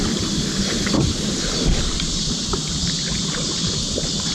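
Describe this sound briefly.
Small paddle boat being paddled on calm water: faint paddle strokes and water sounds over a steady high hiss.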